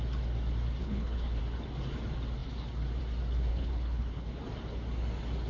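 Tour boat's engine running at slow speed, a steady low drone with a wash of water and hull noise over it.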